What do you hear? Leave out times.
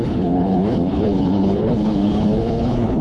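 Off-road motorcycle engine on an enduro trail ride, revving up and down again and again as the rider works the throttle.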